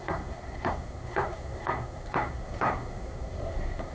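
Chef's knife chopping through raw potato and striking a white plastic cutting board: six even chops, about two a second, stopping near the three-second mark.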